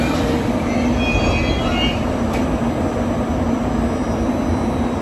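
Steady hum and rumble of JR Kyushu 813-series and 821-series electric trains standing idle at the coupling point, with faint high-pitched tones about a second in.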